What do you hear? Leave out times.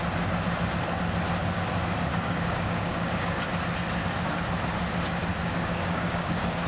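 GIPO R131C tracked mobile crusher running under load, crushing rubble: a steady, loud mix of diesel engine hum and crushing noise.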